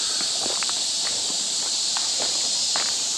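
Footsteps crunching on a gravelly dirt path at a steady walking pace, over a steady high-pitched drone of insects in the surrounding trees.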